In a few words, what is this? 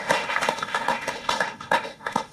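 applause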